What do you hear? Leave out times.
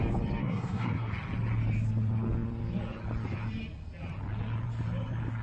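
A small display aircraft's engine heard from the ground as a steady low drone.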